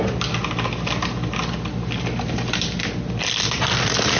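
Plastic bags being handled: faint ticks and rustles, then louder crinkling about three and a half seconds in as a plastic snack pouch is picked up.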